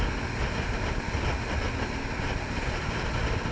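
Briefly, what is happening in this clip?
Jet boat powered by three Cummins marine diesels driving Hamilton water jets, running steadily underway, with rushing water and wind noise.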